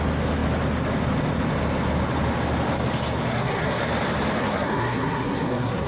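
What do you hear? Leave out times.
Train running through the station.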